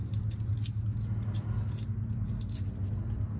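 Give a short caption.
Irregular light clicks, rattles and rustles of plastic corrugated wiring loom and a plug-in connector being handled and worked onto a wiring harness, over a steady low hum.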